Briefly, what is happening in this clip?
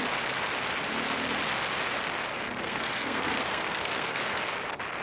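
Steady rush of wind and riding noise on a helmet camera's microphone while an enduro motorcycle is ridden off-road, with the engine's note coming through faintly in short spells.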